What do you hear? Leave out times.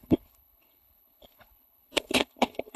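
A pleated paper oil filter element is handled and pressed down into a metal oil filter housing: faint rustling.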